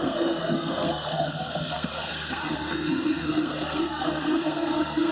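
GD180C-LS horizontal directional drilling rig running close by: a steady rushing engine noise with a low hum under it that fades about a second in and returns about two seconds later.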